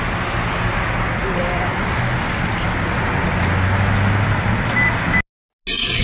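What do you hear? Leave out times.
Steady rumble and rattle of a metal shopping cart rolling over parking-lot asphalt.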